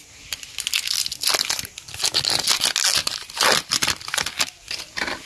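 A 2018 Topps Gallery baseball card pack wrapper torn open and crinkled by hand: an irregular run of crackling tears and rustles.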